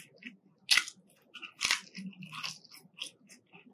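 A person chewing McDonald's french fries, with a sharp crunching bite about a second in and another near two seconds, and smaller chewing clicks in between.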